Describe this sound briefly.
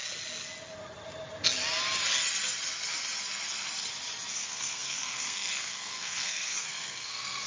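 Handheld angle grinder grinding the metal of a large compressor piston: a steady hiss of the disc on metal over the motor's whine.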